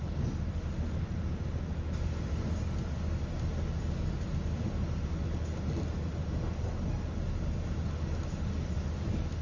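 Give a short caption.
Steady low drone inside the cabin of a KiHa 48 diesel railcar under way: the underfloor diesel engine and the wheels on the rails, an even rumble with no breaks.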